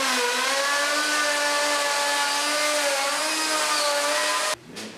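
Handheld plunge router cutting a plywood sheet: a steady high motor whine over cutting hiss, dipping slightly in pitch just after it starts. It stops abruptly near the end.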